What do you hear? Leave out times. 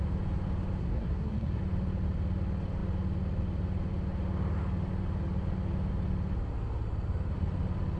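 Honda X-ADV 750's parallel-twin engine running at a steady cruise, heard through a helmet-mounted camera.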